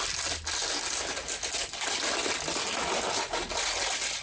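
Rustling and crinkling of items being rummaged through by hand, with scattered light knocks and one slightly louder knock about two and a half seconds in.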